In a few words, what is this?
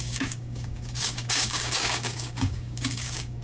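card pack wrapper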